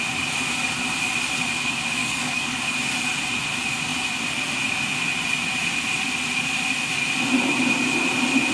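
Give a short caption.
Horizontal band sawmill running.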